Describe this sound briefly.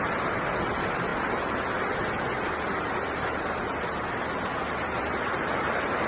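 Floodwater rushing fast along a street, making a steady, unbroken rushing noise.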